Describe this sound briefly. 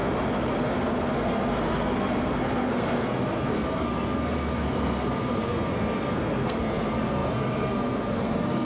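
Steady cabin noise of a CRJ regional jet in flight: the rush of air and the drone of its rear-mounted GE CF34 turbofans, heard from inside the passenger cabin.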